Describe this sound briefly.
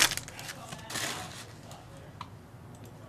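Wrapper of a Topps Chrome basketball trading-card pack being torn open and crinkled by hand.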